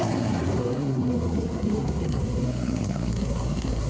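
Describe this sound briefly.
1986 Chevy C-10 pickup engine idling steadily through its exhaust after a cold start.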